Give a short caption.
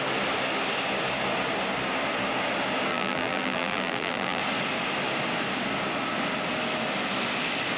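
Twin turboprop engines of a De Havilland Canada Dash 8-400 taxiing at low power: a steady propeller drone with many layered tones and a whine on top.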